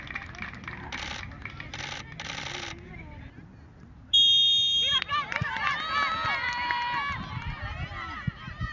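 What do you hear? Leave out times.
High-pitched voices of players calling and shouting across a football pitch.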